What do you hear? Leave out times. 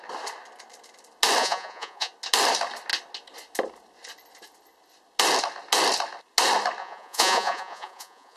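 AR-15 rifle (JP Gladiator) fired semi-automatically in quick strings of shots, dozens in all, with short pauses between strings; each shot echoes under the roofed firing line.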